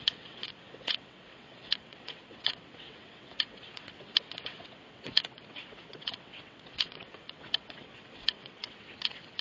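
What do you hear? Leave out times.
Footsteps on a steep forest floor.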